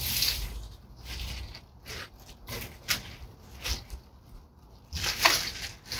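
Dry rose canes and dead leaves rustling in irregular bursts as they are pulled and dragged, with a few short sharp snips from long-handled loppers cutting canes.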